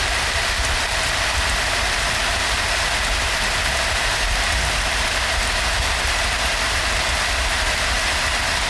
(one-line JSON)
{"title": "Heaton Park, Newcastle upon Tyne, UK - Beech Trees in Heaton Park", "date": "2019-10-13 15:35:00", "description": "Walking Festival of Sound\n13 October 2019\nHollow Beech tree. Rain", "latitude": "54.98", "longitude": "-1.59", "altitude": "31", "timezone": "Europe/London"}